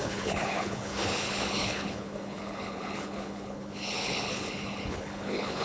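A person's quiet breaths through the nose, about four soft hisses a second or two apart, over a steady low electrical hum.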